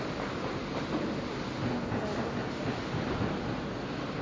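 Steady din of shoe-factory machinery running on the workshop floor.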